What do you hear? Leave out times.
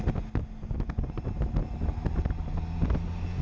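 Toyota Yaris D-4D turbodiesel race car engine heard from inside the stripped cabin under hard acceleration.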